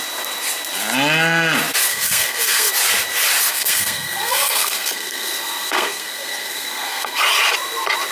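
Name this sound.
cow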